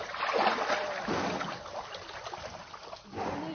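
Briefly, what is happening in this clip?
White rhinos sloshing and splashing in a mud wallow.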